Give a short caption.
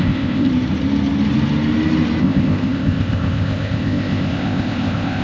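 Harley-Davidson Breakout 117's Milwaukee-Eight V-twin running through Vance & Hines Eliminator 300 slip-on mufflers while the bike is ridden. The revs drop and rise again a few times.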